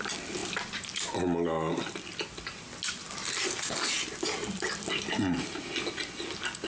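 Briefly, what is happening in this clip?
Close-miked biting, tearing and chewing of a tomahawk ribeye steak held by the bone: wet smacking and clicking mouth sounds.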